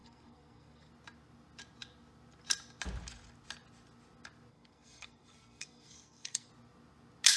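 Metal parts of an AR-15 upper receiver clicking and sliding as the bolt carrier group and charging handle are pushed in. There is a dull knock about two and a half seconds in, then a loud sharp metallic snap near the end as the assembly clicks home.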